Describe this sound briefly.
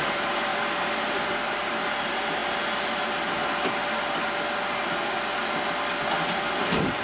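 Canister vacuum cleaner running steadily with a constant motor whine, and a few sharp knocks as the wand and floor nozzle bump the wooden floor and furniture.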